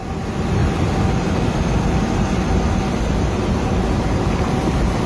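Steady low rumble of road and engine noise inside a moving vehicle travelling along a highway, growing louder about half a second in and then holding steady.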